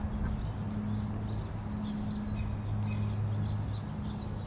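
Garden ambience: small birds chirping now and then over a steady low hum.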